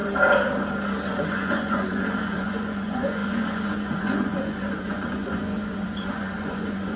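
Steady low hum and hiss of an old videotape soundtrack, with faint indistinct room noise and a brief louder sound about half a second in.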